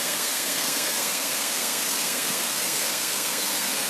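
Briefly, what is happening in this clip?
Waterfall of about 7 m with a strong flow, water pouring over rock and crashing into its plunge pool: a steady, loud rushing hiss.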